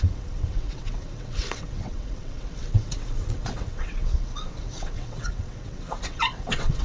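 Boston Terrier puppies playing, with whimpers and a few short high squeaks near the end over frequent soft low bumps.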